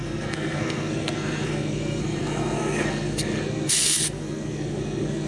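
Truck engine idling steadily, with one short hiss of air a little over three and a half seconds in as a dial tire gauge is pressed onto the tire's valve stem.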